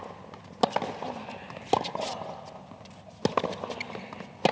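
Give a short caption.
Tennis rally on a hard court.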